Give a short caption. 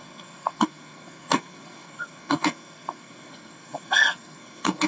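Computer mouse clicks while a file is opened: several sharp single clicks at irregular intervals.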